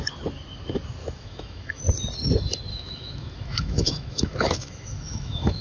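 A long-tailed macaque eating a ripe mango close by: irregular soft wet knocks of biting and chewing, with a short run of sharper smacking clicks about three and a half seconds in. Birds chirp faintly.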